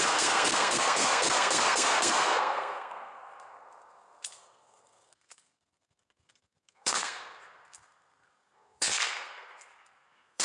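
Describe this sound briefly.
Gunfire from two shooters.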